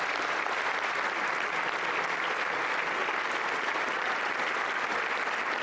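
Audience applauding, a steady dense clapping that stays at an even level.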